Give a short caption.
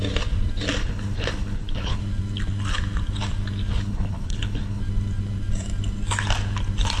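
Close-up crunching and chewing of crisp raw fruit.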